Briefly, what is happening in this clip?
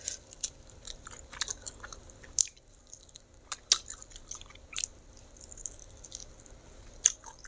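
Close-up chewing and crunching of crispy fried chicken and rice, with frequent sharp, irregular mouth clicks and crunches.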